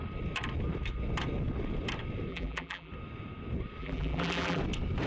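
Onboard-camera audio from a high-altitude suborbital rocket in flight: a loud, dense rumble with sharp rattling clicks and a thin high whine. The whine breaks off about three-quarters of the way through, as the rumble grows louder.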